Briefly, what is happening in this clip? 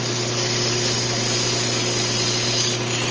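A few metal clunks as the lathe's tool rest is moved aside.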